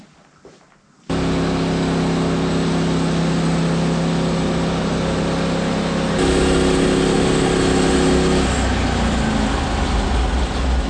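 Engine of a Norwood LumberPro HD36 portable bandsaw mill comes on abruptly about a second in and runs steadily. Its note changes around the middle and rises near the end as the mill is brought up to cutting.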